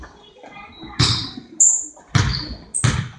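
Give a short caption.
Basketball being dribbled on a gym floor.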